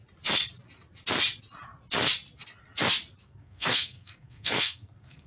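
Small cylindrical hand shaker shaken in a steady beat, six short swishes a little under a second apart, used as the sound of raindrops.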